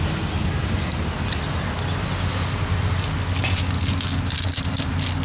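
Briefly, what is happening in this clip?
A small knife cutting into a raw cauliflower head.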